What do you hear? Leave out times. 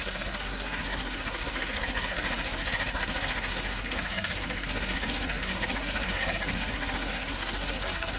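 Eicher 380 tractor's diesel engine idling steadily.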